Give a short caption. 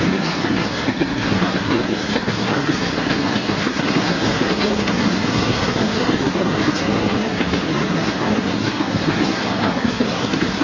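Freight train of trailers on flatcars rolling past at speed: a loud steady rumble and rush with the wheels clicking over rail joints.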